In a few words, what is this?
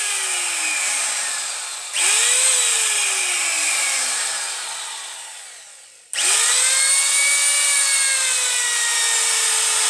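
router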